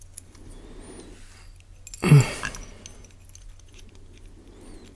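Small metal clicks and scrapes of a steel lock pick worked inside a brass lock cylinder, which is turned in the hands. About two seconds in there is one louder, brief handling noise.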